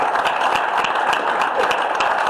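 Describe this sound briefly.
Audience applauding: many hands clapping steadily and loudly.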